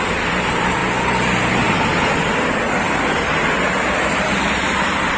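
Team support cars of a cycling race convoy driving past close by: steady engine and tyre noise, with one engine's low hum fading about one and a half seconds in.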